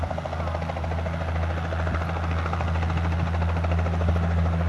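Light two-blade helicopter flying low, its rotor chopping fast and evenly over a steady low engine hum, growing a little louder.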